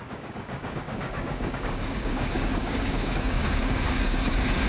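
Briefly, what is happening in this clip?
Southern Pacific steam locomotive running hard past.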